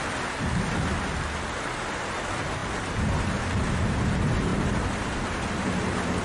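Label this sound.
rain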